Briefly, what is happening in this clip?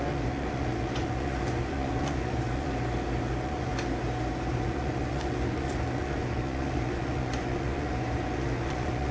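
Steady hum of running refrigerated soda vending machines, with a faint constant tone in it. Light clicks come at uneven gaps, about eight in all, as the selection buttons of a Dixie Narco 368 are pressed to set prices.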